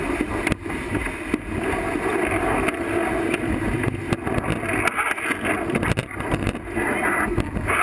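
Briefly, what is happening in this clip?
Wind buffeting the microphone and water rushing past the hull of a sailing yacht driving through rough seas, with several surges of hissing spray sweeping over the deck.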